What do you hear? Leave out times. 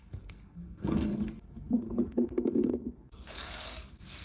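Kitchen sounds from fruit-tea making, cut one after another: a knife going into a whole watermelon, liquid pouring and splashing, a glass lid set on a pot, and a screw cap closed on a plastic drink jug.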